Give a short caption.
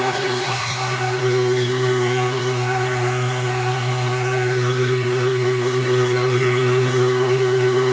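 DeWalt DW735 thickness planer running.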